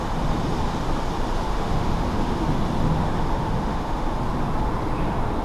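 Airbus A330-700 Beluga XL at cruise altitude, its twin Rolls-Royce Trent 700 jet engines heard from the ground as a steady, distant low rumble.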